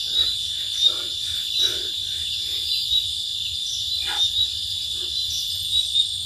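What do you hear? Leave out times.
Night-time insect chorus.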